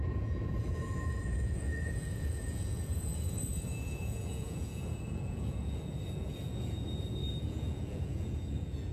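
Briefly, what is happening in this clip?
Intermodal freight train cars rolling past.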